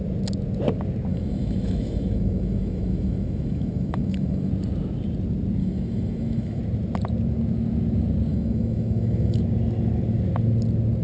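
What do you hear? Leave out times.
Steady low rumble.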